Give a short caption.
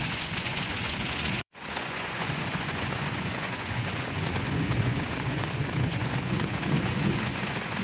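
Heavy rain falling steadily, a continuous hiss, broken by a few abrupt edit cuts.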